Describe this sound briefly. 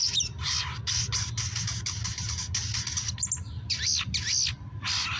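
Olive-backed sunbird singing.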